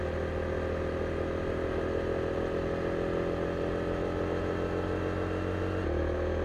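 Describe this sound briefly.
KTM Duke 390's single-cylinder engine through its stock exhaust, riding along with the revs climbing slowly between several changes of pitch as it shifts gear.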